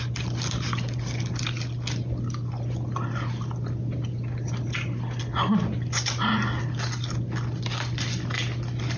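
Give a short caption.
Close-up sounds of a person eating: chewing and crunching.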